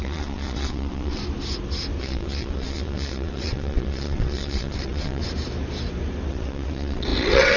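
Electric motors and propellers of a small RC dual-prop foam model run up briefly near the end, a whirring whine that rises in pitch, holds a moment, then falls as they spin down: a throttle test before launch. Before that there is only a low steady rumble of wind on the microphone.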